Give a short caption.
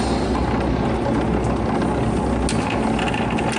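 LeBlond sliding-bed engine lathe running under power with its spindle and large four-jaw chuck turning: a steady mechanical running sound from the machine.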